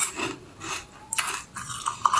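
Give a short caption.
Close-miked eating sounds.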